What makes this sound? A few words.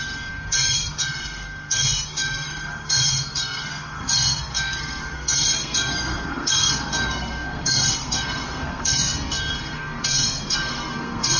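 crossing bell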